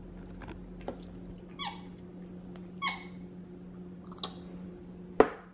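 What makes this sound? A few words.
capuchin monkey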